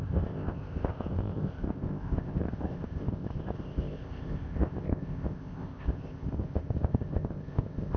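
Wind buffeting the microphone over the steady low rumble of a river tourist boat's engine, heard from the open upper deck while the boat is under way.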